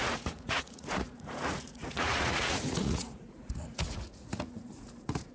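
Phone being handled right against its microphone: a string of sharp knocks and rubbing rustles, with a loud hiss lasting about a second a little over two seconds in.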